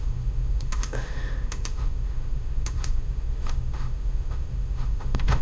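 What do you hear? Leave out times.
Irregular single clicks of a computer mouse and keyboard keys as stitch points are placed and stitch-type shortcut keys pressed, over a steady low hum.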